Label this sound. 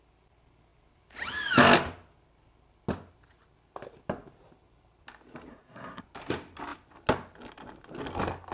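power drill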